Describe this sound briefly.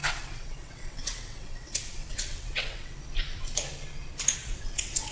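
Computer mouse buttons clicking, about twenty irregular, faint clicks over a steady low hum.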